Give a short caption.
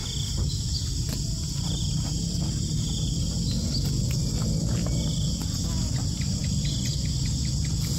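Outdoor insect chorus.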